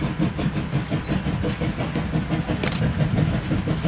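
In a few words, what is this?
steam locomotive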